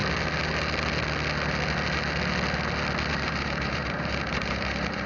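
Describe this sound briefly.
Motorbike engine running steadily while riding, its pitch shifting a little a few times with speed, under constant wind and road noise.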